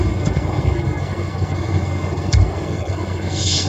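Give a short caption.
Computer keyboard being typed on slowly: a handful of separate keystrokes spaced out.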